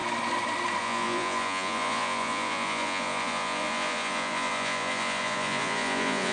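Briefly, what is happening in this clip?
Motorised Micro Vue microfilm reader winding film fast onto its reel.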